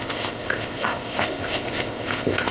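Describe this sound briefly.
Fried rice sizzling in a nonstick wok over medium-high heat while a wooden spatula stirs and tosses it, with irregular light scrapes and taps of the spatula against the pan.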